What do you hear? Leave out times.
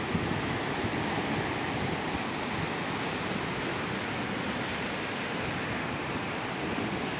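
Ocean surf breaking and washing up a sandy beach, a steady rush of waves, with wind buffeting the microphone.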